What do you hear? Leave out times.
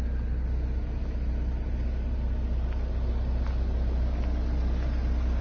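A car engine idling steadily: a low rumble with a constant hum.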